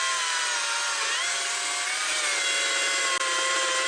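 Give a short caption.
Oregon CS1500 electric chainsaw cutting through a log, its motor whine wavering in pitch as the chain bites and eases.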